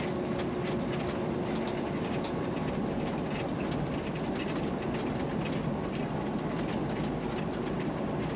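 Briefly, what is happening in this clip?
Steady cab noise of a semi-truck driving at highway speed: engine and tyre drone with frequent small rattles and clicks from the cab.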